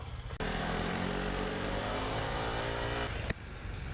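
Honda CT125's small single-cylinder engine accelerating as the motorcycle rides off, heard from the rider's seat with wind and road noise. There is a sharp click about three and a half seconds in, after which the engine runs on more steadily.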